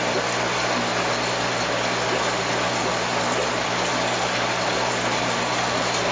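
Aquarium running steadily: a constant rush of bubbling water with a low hum from the tank's pump.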